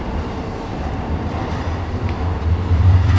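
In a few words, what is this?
train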